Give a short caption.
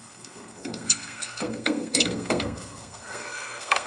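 Hand tools working on an old heating-oil tank's fittings: a run of irregular metallic clicks, knocks and scraping, with a few louder clanks.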